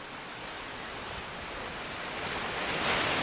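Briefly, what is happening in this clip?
Ocean surf washing in.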